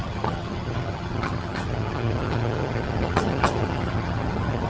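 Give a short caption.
Miniature railway train.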